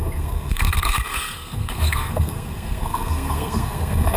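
Small boat's hull with water sloshing against it and a low rumble of wind on the microphone, with a few light knocks in the first two seconds.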